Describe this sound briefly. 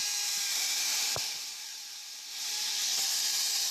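Electric pruning saw cutting plum tree branches in five runs: three long cuts and two short bursts. The motor whine rises as each run starts and winds down as it stops.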